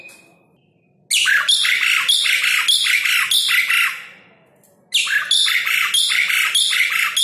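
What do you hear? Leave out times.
Asian pied starling singing vigorously.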